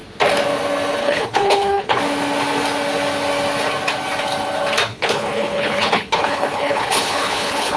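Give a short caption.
Canon imageCLASS MF229dw black-and-white laser multifunction printer running an automatic two-sided copy job. The document feeder pulls the originals through while the printer feeds and prints the sheets.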